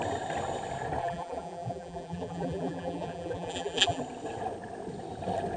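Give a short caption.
Scuba divers breathing through regulators, heard underwater.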